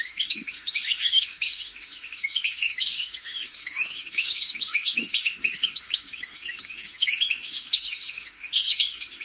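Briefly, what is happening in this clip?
European goldfinch twittering: a continuous fast stream of high chirps and trills without a break.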